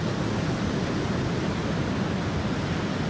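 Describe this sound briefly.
Ocean surf breaking along a sandy beach: a steady roar of waves with no separate crashes standing out.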